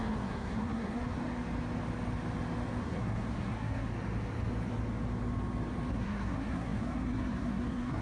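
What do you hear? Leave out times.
Fire engine's engine and pump running steadily under heavy load, feeding five hose lines at the full capacity of the hydrant. A steady drone with a few held tones over it.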